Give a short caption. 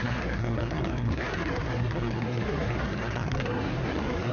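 Brushless electric motor and propeller of a Multiplex Moviestar RC plane running in flight, a steady hum and whine whose pitch shifts up and down a little, heard through the onboard camera with heavy wind rush on its microphone.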